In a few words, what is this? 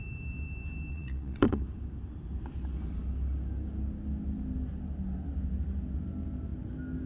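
multimeter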